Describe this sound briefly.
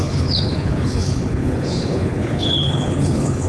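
Ambient birds chirping.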